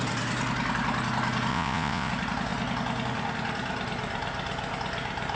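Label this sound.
motorcycle engine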